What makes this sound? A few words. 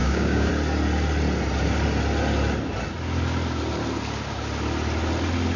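boat engine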